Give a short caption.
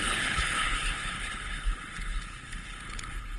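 Motocross bike engine revving up and down as the rider accelerates and shifts, with wind noise on the helmet camera.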